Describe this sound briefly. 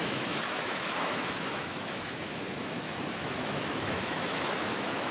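Small Gulf of Mexico waves breaking and washing up a shelly sand beach.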